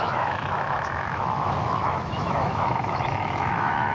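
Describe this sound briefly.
Herd of African buffalo grunting and calling as it charges after lions, a dense unbroken din.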